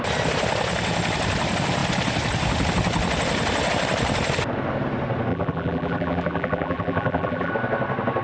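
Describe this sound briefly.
Boeing CH-47 Chinook tandem-rotor helicopter, the rapid beat of its rotor blades with a steady turbine whine over it, in several cut-together clips. It is loud while hovering low.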